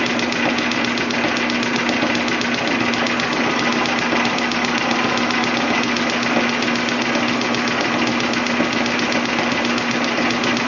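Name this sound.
metal lathe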